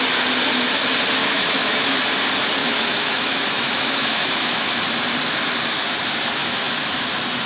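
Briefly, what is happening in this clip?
NS Mat '64 electric multiple unit passing close by: a steady rumble of wheels on rail with a low hum.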